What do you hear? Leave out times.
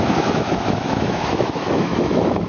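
Sea water rushing and breaking along the hull of a sailing yacht under way, a steady hiss of spray with wind buffeting the microphone.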